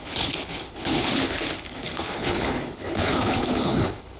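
Rustling and crinkling of packaging being handled, in several short bursts: one at the start, a louder one about a second in, a longer one about three seconds in and a brief one near the end.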